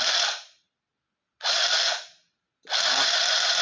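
Handheld battery-powered stitching machine, running on four AAA cells, buzzing with a rapid needle clatter in three bursts as its button is pressed. The first two bursts are short, and the third starts just before three seconds in and keeps going.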